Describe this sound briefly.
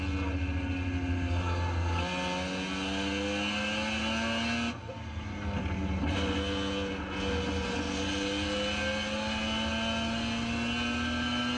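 Spec RX7 race car's 12A rotary engine under full throttle.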